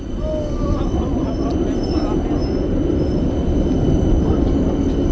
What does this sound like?
Sound effects > Vehicles
Outdoor recording of a tram at the Helsinki Päärautatieasema tram stop. Captured with a OnePlus 8 Pro using the built‑in microphone.
vehicle, rail, tram